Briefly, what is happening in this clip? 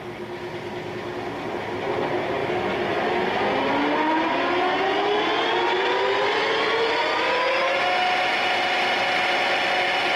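Geared headstock of a 1968 Clausing Colchester 8050 engine lathe running up to speed.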